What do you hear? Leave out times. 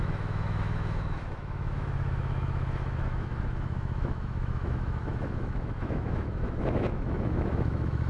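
Triumph Speed Twin's parallel-twin engine running steadily at low town speed, heard from the rider's seat.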